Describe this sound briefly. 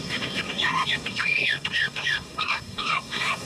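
Gulls calling.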